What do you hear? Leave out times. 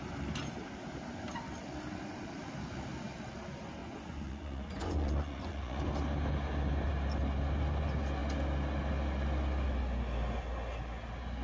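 Heavy diesel engines of an excavator and dump truck running steadily.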